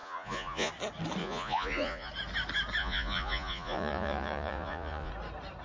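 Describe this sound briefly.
Rapid, repeated laughter, a run of 'ha ha ha' syllables.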